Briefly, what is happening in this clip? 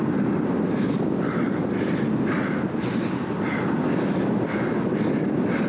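Road bike at about 38 km/h: a steady rush of wind over the handlebar camera's microphone with the tyres humming on asphalt.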